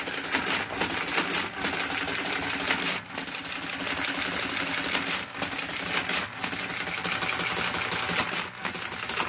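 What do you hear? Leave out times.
Marchant EEG9 electric pinwheel calculator working through an automatic division. Its induction motor drives a fast, loud mechanical clatter of drum, gears and carriage.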